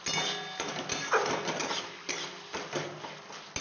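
A flat metal spatula (khunti) scraping and clinking against a metal kadai while stirring a thick frying tomato-spice masala. The strokes come in quick repeats, about two to three a second.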